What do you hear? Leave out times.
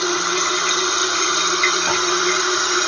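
Toilet tank fill valve refilling the tank.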